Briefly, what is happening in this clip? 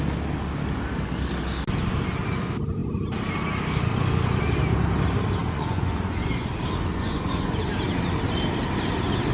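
Road traffic noise.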